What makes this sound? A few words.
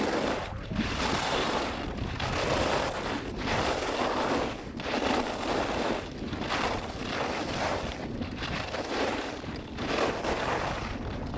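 skis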